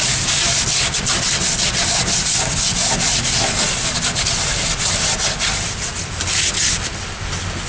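A gloved hand rubbing a black pad back and forth on a fiberglass bilge floor in quick scrubbing strokes, several a second, easing off near the end.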